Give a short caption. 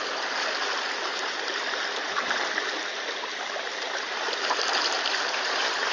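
Muddy floodwater rushing across a road.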